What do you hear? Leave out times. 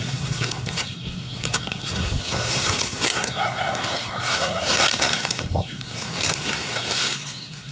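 Soil being scraped and pushed into a small hole by hand and with a hoe, filling in a grave, with rustling and a few sharp knocks.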